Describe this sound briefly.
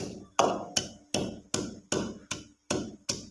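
A wooden pestle pounding garlic and seeds in a clay mortar.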